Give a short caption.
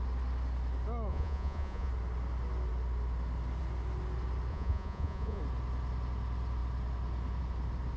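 A fishing boat's engine running steadily as the boat cruises, with water rushing past the hull.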